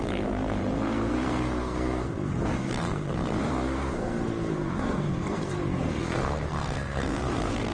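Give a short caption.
Motocross dirt bike engine running hard on the track, its pitch rising and falling over and over as the throttle opens and closes through the corners and jumps. A few sharp clacks are heard along the way.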